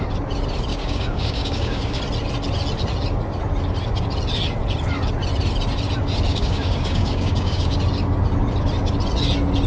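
A steady low mechanical hum with dense rattling over it, and birds calling now and then.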